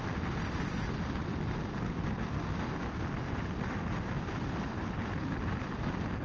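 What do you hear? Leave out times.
Steady engine and road noise of a vehicle driving along a road.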